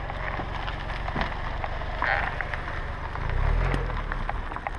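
Car rolling slowly on a gravel road close by: a steady low rumble with scattered crunching clicks, swelling briefly a little before four seconds in.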